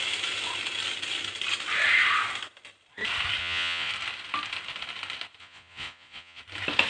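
Wooden spatula stirring and scraping thick ground-rice batter against a stainless steel pot, with the batter sizzling on the heat as it cooks down into dough. The sound cuts out briefly about two and a half seconds in and again around five and a half seconds in.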